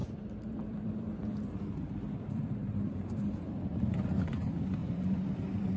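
City road traffic: a steady low engine rumble from vehicles on the street, growing slowly louder.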